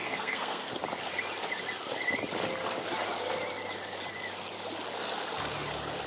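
Steady hiss of wind and moving water at the seashore, with a low steady hum coming in near the end.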